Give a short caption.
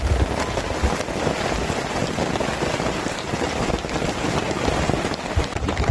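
Steady rain falling, an even, dense patter with no letup.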